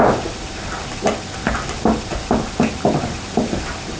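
A spatula stirring and scraping a thick peanut-butter mix in a metal bowl, making a short stroke about three times a second.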